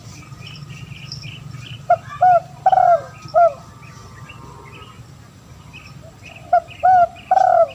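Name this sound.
dove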